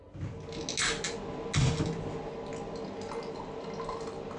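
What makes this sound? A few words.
beer can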